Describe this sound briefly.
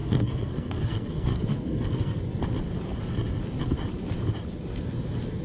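Wind buffeting the camera microphone: a steady, loud low rumble.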